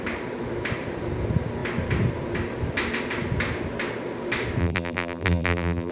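Chalk writing on a blackboard: quick irregular taps and scratches of the strokes, coming thickest from about two and a half seconds in, over a steady low hum.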